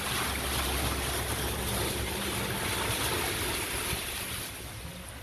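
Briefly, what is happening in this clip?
Golf cart driving across a flooded, rain-soaked yard: a steady rush of tyres through water and wet grass over the cart's low running hum.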